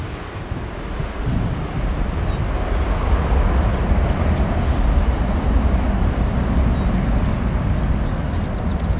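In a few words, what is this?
jet airliner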